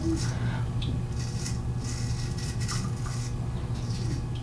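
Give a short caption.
Straight razor scraping through lathered stubble on the chin in short, irregular strokes, each a brief rasp, over a low steady hum.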